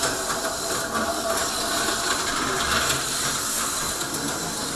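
HO-scale slot cars running on a plastic track: a steady whirring hiss of small electric motors and wheels, with a faint steady whine.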